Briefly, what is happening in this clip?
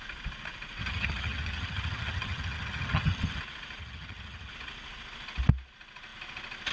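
Four-stroke 270cc kart engines idling on the starting grid, heard from an onboard camera.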